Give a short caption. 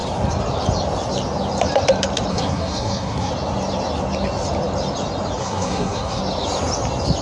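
Outdoor street ambience.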